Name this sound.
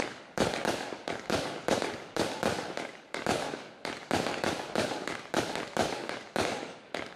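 firework cake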